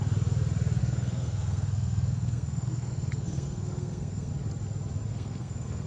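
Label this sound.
vehicle engine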